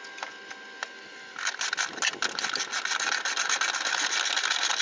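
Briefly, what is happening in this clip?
Clinks and knocks of a steel transmission mount and its bolts being worked into place against a car's body.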